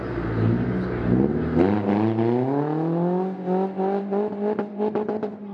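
Classic rally car engine accelerating hard on a stage, its pitch climbing for about two seconds and then holding high. A quick run of sharp clicks comes around five seconds in, and the engine eases off near the end.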